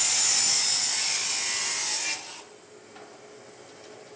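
Abrasive cutoff saw (chop saw) cutting through steel tubing: a loud, steady grinding hiss that stops abruptly about two and a half seconds in, leaving a much quieter steady hum.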